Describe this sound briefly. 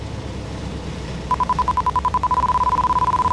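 Light aircraft engine and propeller droning steadily over the cockpit intercom.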